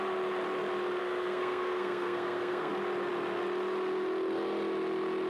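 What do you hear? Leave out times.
Electric jigsaw running steadily as its blade saws through the top of a plastic drum to cut the lid off.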